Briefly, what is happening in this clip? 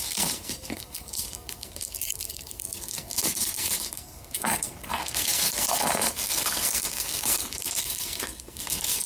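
Plastic courier mailer bag being torn and pulled open by hand, crinkling and ripping in irregular bursts, with a few sharp knocks as the cardboard shoe box inside is handled.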